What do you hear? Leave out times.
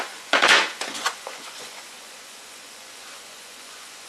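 A few sharp knocks and clatters as a paint palette and sheets of paper are handled and set down on the table.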